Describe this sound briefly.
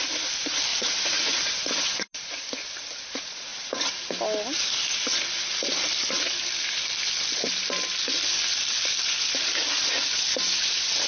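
Oil sizzling in a metal wok, with a wooden spatula scraping and knocking against the pan as the food is stirred.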